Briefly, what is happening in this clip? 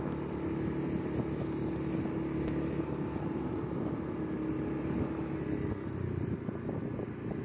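Motorcycle engine running at a steady cruising pace, heard from on board over a steady rushing of wind and road noise.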